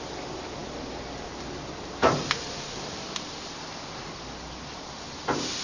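Pieces of marinated jerk pork slapped down onto a hot wire-mesh grill over charcoal: two sudden landings, a little past two seconds in and near the end, the second followed by a short sizzle, with a few light clicks of meat and mesh and a steady hiss underneath.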